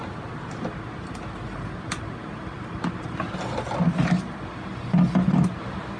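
Hands handling a plastic grid mounting board while tying fishing line through it: scattered light clicks and rustles, then a few sharp plastic knocks a little after four and a half seconds in as the board is shifted on the plastic tray.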